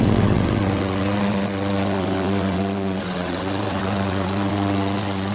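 Gasoline walk-behind lawn mower engine running steadily while mowing grass.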